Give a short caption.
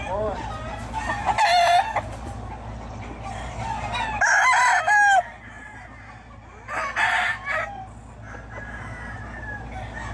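Gamecocks crowing.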